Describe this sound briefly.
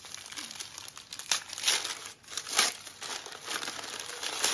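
A few knocks.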